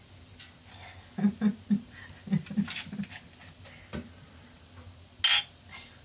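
Glass beer bottles and tableware being handled at a table: a run of soft low knocks and clinks, then a short sharp hiss a little past halfway, then two more soft knocks near the end.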